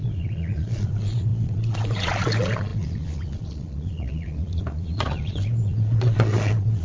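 Water sloshing and splashing in two surges, about two seconds in and again past five seconds, over a steady low hum.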